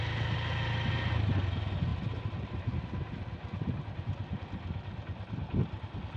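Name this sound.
motorcycle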